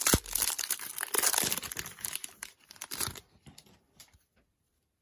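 Foil wrapper of a 2020 Bowman baseball card pack crinkling and tearing as it is ripped open by hand. The crinkling stops about three seconds in, leaving a few faint ticks.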